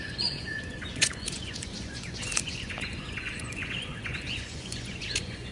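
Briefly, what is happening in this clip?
Songbirds chirping and singing throughout, with scattered sharp clicks and snaps of dry wood as sticks are stacked over a small campfire.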